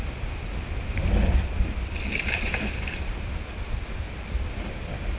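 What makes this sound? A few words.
fish splash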